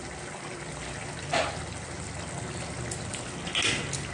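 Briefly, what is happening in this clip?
Raw mustard oil poured in a thin trickle from a plastic bottle into curry simmering in a kadai, over a steady low hiss of the pan.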